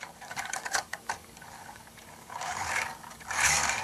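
LEGO toy truck and trailer rolling on plastic wheels across a smooth tabletop as it is pushed by hand, a rolling whir that grows louder in the second half. A few light plastic clicks come first as the trailer is handled.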